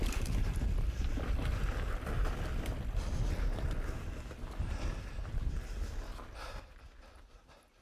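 Wind buffeting the action camera's microphone over the rumble and rattle of mountain-bike tyres rolling fast on a forest dirt trail, with a sharp knock just after the start as the bike lands off a wooden drop. The noise drops off markedly about six and a half seconds in.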